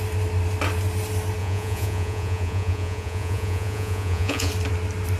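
Steady low machine hum with a thin steady tone above it, and three faint clicks: one right at the start, one about half a second in and one near the end.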